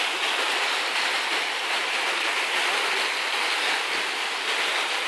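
Steady rush of spraying and running water from pool fountains and water slides, an even hiss with no change in level.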